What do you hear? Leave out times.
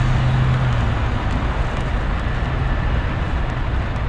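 A train running past: a steady rumble with a low hum.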